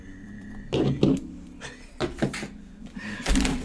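Handling noises on a tabletop while peppers are stuffed: a few light knocks and clicks, then a low thump near the end.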